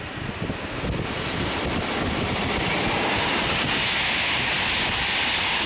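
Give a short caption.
High-speed test trainset passing at speed on a new high-speed line: a rush of noise that builds, peaks and fades, with wind buffeting the microphone.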